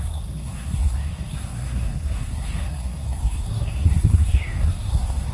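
Outdoor field ambience: wind buffeting the microphone, with a few faint bird chirps, one a quick falling whistle near the end, over a steady high insect hum.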